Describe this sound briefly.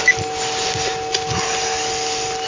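Minelab Safari metal detector giving its high-pitched target tone as short rapid beeps in three bursts, signalling a buried copper pipe.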